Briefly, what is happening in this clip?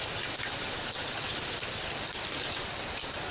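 Eggs frying in hot oil in a wok over a wood fire: a faint steady hiss with scattered sharp pops and crackles.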